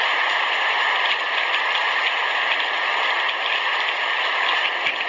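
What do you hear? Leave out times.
A rain shower falling on a house roof: a steady, dense patter of drops.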